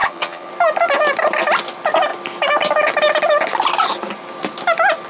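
High-pitched squeaky chattering in several short runs, with light clicks and taps of cardboard puzzle pieces being handled.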